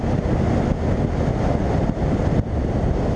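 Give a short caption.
BMW R1200GS boxer-twin engine pulling away.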